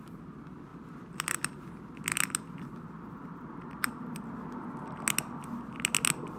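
Ratchet mechanism of a 1947 Snap-on GM-70M clicking as its drive square is turned by hand, in about six short runs of one to three sharp metallic clicks. The mechanism has been freshly oiled with Ballistol and turns more easily.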